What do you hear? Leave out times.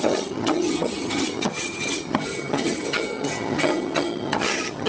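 Metal grill bars and burner parts inside a commercial charbroiler being scrubbed and knocked about by hand: continual metallic scraping with frequent clanks and knocks as grease residue is worked off.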